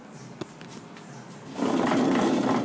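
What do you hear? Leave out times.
Handheld phone being moved and handled.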